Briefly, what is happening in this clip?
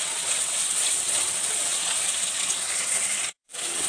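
Chopped onions, green chillies and ginger-garlic paste sizzling steadily in hot oil, with faint crackles, while they fry to drive off the raw onion smell.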